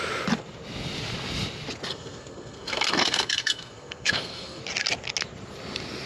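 Scraping, crackling and clicking of a screwdriver and a green ground pigtail wire being handled while grounding an electrical box. It comes in short bursts, loudest about two and a half to three and a half seconds in, with a few single clicks after.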